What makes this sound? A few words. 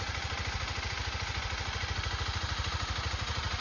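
motorcycle engine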